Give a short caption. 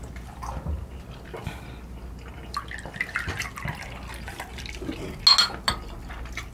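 Small liquid pours at a table: soju trickles faintly from a glass bottle into a small glass.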